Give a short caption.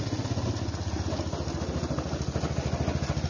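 Small motorcycle engine of a homemade mini buggy running as the buggy drives along, with a steady engine drone throughout.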